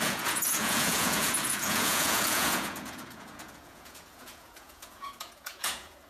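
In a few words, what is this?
roller shutter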